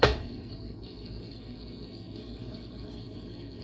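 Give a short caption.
Three sharp kitchen knocks, like hard objects set down on a counter or stovetop.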